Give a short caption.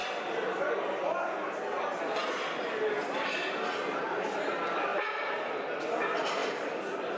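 Background chatter of many people in a large hall, with light metallic clinks of weight plates and barbells being handled.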